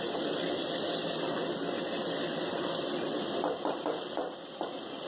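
Chicken and potatoes being stirred with a wooden spoon in a pot of frying masala, under a steady hiss. About two-thirds of the way in, the spoon knocks sharply against the pot about five times in quick succession.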